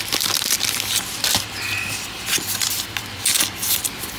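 Trading cards being picked up and handled close to the microphone: a string of faint, irregular rustles and clicks as the cards slide against each other.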